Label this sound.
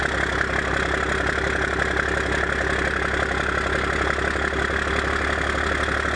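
diesel engine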